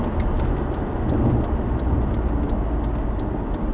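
A car driving at road speed, heard from inside the cabin: a steady low rumble of engine and tyres.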